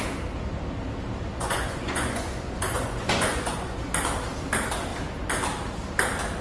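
Table tennis rally: the celluloid ball clicking off the bats and the table about every half second, each hit ringing briefly in the hall, over a steady low hum.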